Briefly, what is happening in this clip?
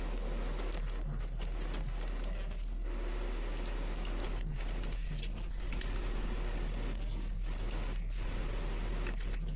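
Computer keyboard typing.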